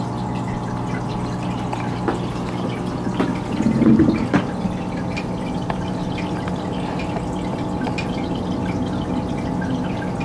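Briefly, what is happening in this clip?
Aquarium water dripping and trickling over a steady low hum from the tank's running equipment.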